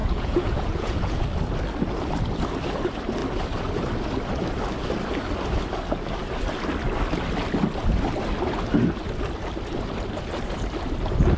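Water rushing and splashing along the hull of a fishing kayak moving quickly across a lake, with wind buffeting the microphone.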